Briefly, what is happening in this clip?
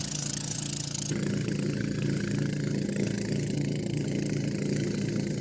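Small petrol engine of a portable water pump running steadily.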